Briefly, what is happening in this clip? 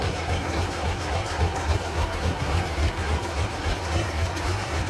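Corvette LS1 V8 engine idling steadily, with an even, low exhaust pulse.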